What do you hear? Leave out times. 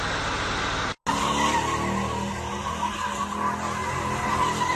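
Box Chevy on big rims spinning its tires on wet ground, a dense rush of engine and tire noise.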